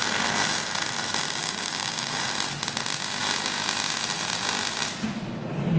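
MIG welding arc on steel frame tubing, a steady crackling hiss that stops abruptly about four and a half seconds in when the weld is broken off.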